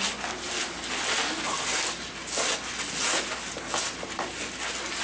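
Bible pages being leafed through: several soft rustles of thin paper, a few seconds apart.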